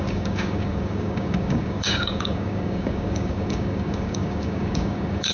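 A metal spoon clinking against a glass sauce jar and a metal roasting tray as sauce is spooned over vegetables: two sharp, briefly ringing clinks, about two seconds in and again near the end, with faint ticks between.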